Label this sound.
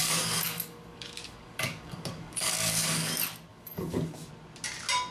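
impact wrench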